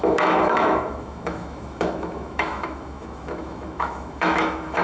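Small plastic toy animal figures set down one after another on a tabletop, making about nine light clicks and knocks at irregular intervals, the loudest about half a second in.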